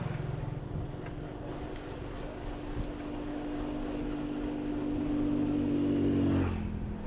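Wind rushing over an action camera's microphone as a folding bike coasts downhill, with a steady low hum underneath that stops abruptly about six and a half seconds in.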